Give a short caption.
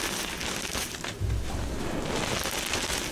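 Blocks of BSN gym chalk coated in pigment powder being crushed.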